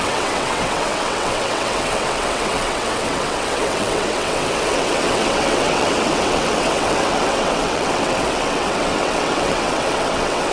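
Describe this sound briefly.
Ocean surf breaking and rushing over a rocky cobble shore: a steady roar of whitewater that swells a little now and then.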